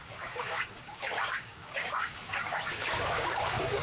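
Shallow water sloshing and splashing as a hand moves a toy through it, in irregular splashes that grow fuller and louder from about three seconds in.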